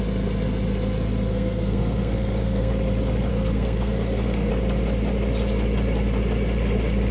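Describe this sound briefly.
Diesel engine of heavy earthmoving machinery running steadily, its pitch wavering a little, with scattered light clicks and clanks.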